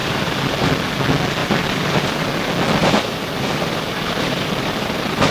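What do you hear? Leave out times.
Inside a Sydney R-set double-deck electric suburban train under way: a steady rumble of the wheels and running gear on the track, broken by a few sharp knocks.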